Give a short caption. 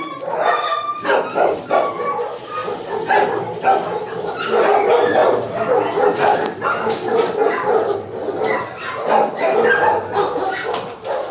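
Several shelter dogs barking almost without pause, the barks overlapping into a continuous din.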